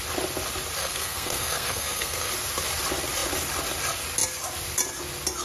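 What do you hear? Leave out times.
Onion and capsicum pieces sizzling in oil in a steel kadai while a steel spatula stirs them.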